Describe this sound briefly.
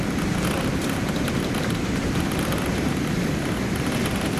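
Steady cabin noise of a Boeing 787-10 airliner taxiing, heard from inside the cabin: an even low rumble of the engines at taxi power and the cabin air, with the wheels rolling.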